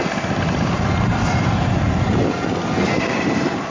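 Diesel engines of rice combine harvesters running steadily, heard from across the field, with a steady high whine over the low engine rumble.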